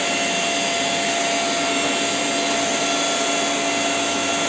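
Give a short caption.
Corded vacuum cleaner running steadily: a constant motor whine over the rush of air, with its floor head on a parquet floor.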